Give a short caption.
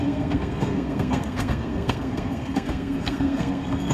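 Class 37 diesel locomotive 37716 hauling a rake of coaches past.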